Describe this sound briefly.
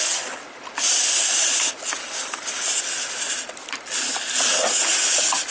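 Hobby servo motors in a 3D-printed quadruped robot dog whirring in short, high-pitched bursts as its legs move from pose to pose, with scattered light clicks.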